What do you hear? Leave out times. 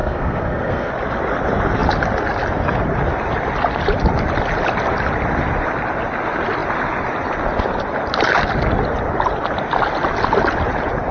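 Shallow lake water sloshing and lapping around an angler wading at the shore.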